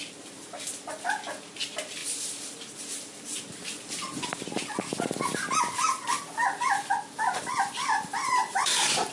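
Whippet puppies whimpering: a quick run of short, high whimpers, about four a second, starting a little past the middle, after a few light knocks. A brief loud rustle comes near the end.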